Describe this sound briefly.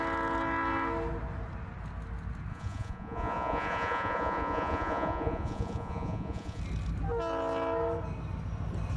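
Lead EMD diesel locomotive's multi-tone air horn sounding the grade-crossing signal: long, long, short, long. The last blast falls slightly in pitch as the engines pass. The diesels' low rumble runs underneath and drops away during that last blast.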